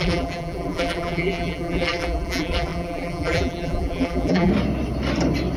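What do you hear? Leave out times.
Soft thump of a great tit landing on the window ledge close to the microphone.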